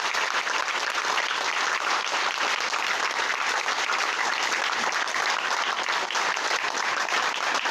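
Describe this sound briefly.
A roomful of people clapping rapidly and continuously as a group clapping exercise.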